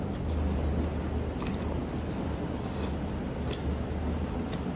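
Close-up mouth sounds of someone chewing rice vermicelli noodles, with a few soft, short slurps and wet clicks, over a steady low hum.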